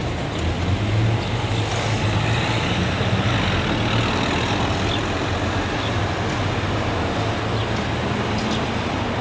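City street traffic: an articulated electric trolleybus moving off among passing cars and a van. The result is a steady mix of tyre and engine noise with a low hum.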